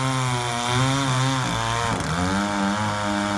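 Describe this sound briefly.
Vintage chainsaw engine running hard at high revs, its pitch wavering and dipping.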